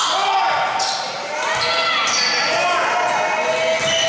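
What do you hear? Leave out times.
Spectators and players in a school gym shouting and chattering over one another, with basketballs bouncing on the hardwood court now and then.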